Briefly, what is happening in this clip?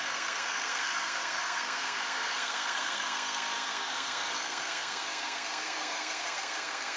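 Ninja Ultima food processor motor spinning up with a rising whine.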